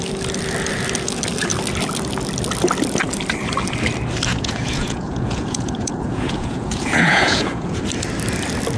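A fly reel being wound in close to the microphone while playing a fish: irregular light clicks and glove handling noise, with a brief louder rush of noise about six and a half seconds in.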